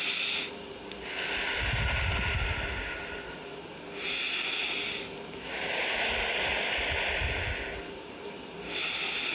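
A woman's slow, deep breathing while she holds a yoga backbend: several airy in-and-out breaths, a few of them with a low rumble.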